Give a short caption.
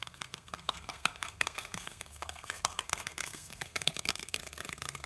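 Dense close-up crackling and small clicks of fingers handling the iPhone 13's packaging.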